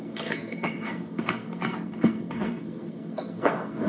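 Light clinks and taps of glassware being handled as a shot of liqueur is poured into a small glass, several small sharp knocks spread through.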